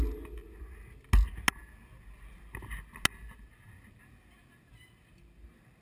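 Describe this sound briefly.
Street ambience in a crowd of cyclists waiting with their bikes: a low rumble and bumps on a handlebar-mounted camera's microphone, scattered clicks and faint chatter.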